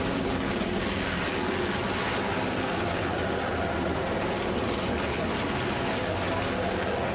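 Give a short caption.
Japan Coast Guard helicopter flying close past, a steady rotor and turbine noise with a faint high whine that rises and falls as it goes by. People talk over it.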